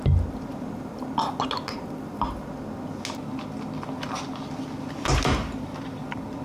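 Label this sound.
spoon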